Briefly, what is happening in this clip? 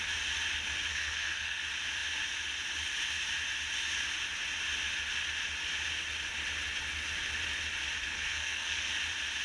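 Steady rush of wind buffeting the microphone of a motorcycle riding fast on a highway, over the bike's engine and road noise.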